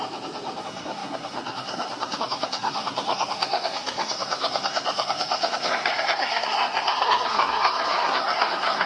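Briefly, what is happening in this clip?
HO-scale model trains running: steam locomotive models and strings of tank wagons rolling over the track with motor and wheel noise and a fast, even rhythm.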